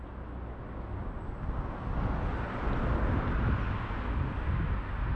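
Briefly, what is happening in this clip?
Low wind rumble on the microphone as the scooter rolls along.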